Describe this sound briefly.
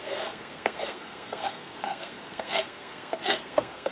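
Palette knife scraping and spreading paint across a canvas.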